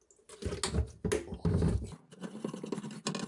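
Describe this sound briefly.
Stiff paintbrush bristles scrubbing an alcohol-wetted circuit board, a rapid, dry scratching that runs in two long spells. Between the spells there are a few dull knocks, with a short silent gap.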